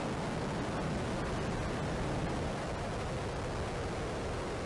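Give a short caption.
Ares I-X rocket's solid rocket booster firing during its climb.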